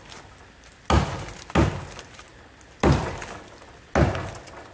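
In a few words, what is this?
axe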